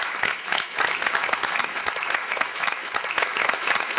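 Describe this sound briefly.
Audience applauding.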